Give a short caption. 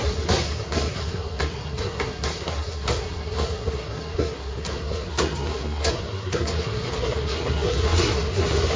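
Kawasaki R211A subway car running along the track: a steady low rumble of wheels on rail with repeated clicks from rail joints.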